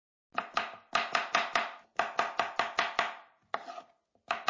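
A knife chopping quickly on a cutting board, about five sharp strokes half a second in runs of five or six with short breaks between them.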